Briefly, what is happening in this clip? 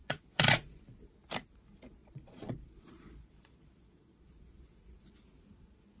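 A few sharp clicks and light knocks of a coin being handled and set down on a hard surface.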